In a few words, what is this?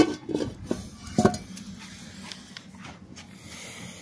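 pot lid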